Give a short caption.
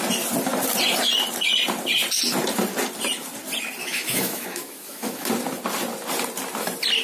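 King-size budgerigars fluttering and scrabbling inside a small wire cage, with wings beating against the wire and short chirps.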